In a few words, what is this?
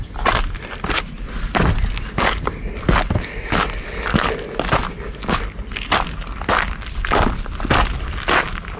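footsteps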